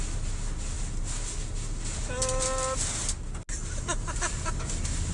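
Tornado-force wind and heavy rain battering a truck, heard from inside the cab: a loud, steady rush with deep buffeting. About two seconds in, a short held cry stands out above it, and a few brief voice fragments come near the end.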